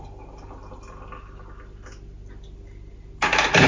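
Hot water poured from an electric kettle into a teacup, a faint steady trickle. Near the end comes a sudden loud clunk.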